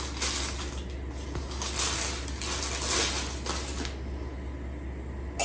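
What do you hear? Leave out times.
Glass liquor bottles being handled and uncapped: faint rustling and light clinks.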